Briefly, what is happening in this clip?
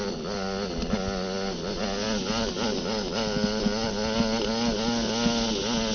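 Motocross bike engine running hard and revving up and down as the throttle is worked along a dirt track.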